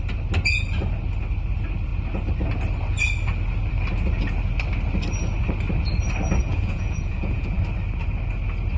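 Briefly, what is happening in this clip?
Pickup truck towing a gooseneck trailer on a kingpin adapter while driving: steady engine and road rumble with a few sharp clicks and knocks from the truck and trailer.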